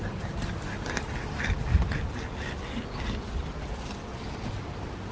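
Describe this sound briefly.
A blunt bait knife cutting and scraping along a whiting on a plastic cutting board: faint, irregular scrapes and small clicks over a steady low hum.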